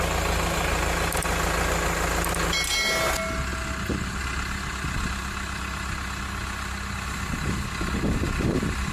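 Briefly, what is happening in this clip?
Powertrac Euro 55 tractor's diesel engine running as the tractor creeps over rough dirt.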